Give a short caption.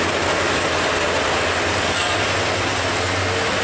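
A JR Central diesel railcar pulling out.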